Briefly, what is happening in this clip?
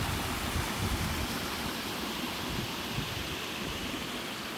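Mountain stream rushing steadily over sloping granite slabs and a small cascade.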